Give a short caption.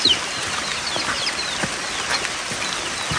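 Water trickling and pouring, with scattered small clicks.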